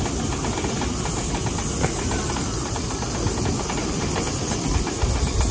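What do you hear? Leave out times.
Electric wheelchair rolling along a paved path, a steady rumble with hiss.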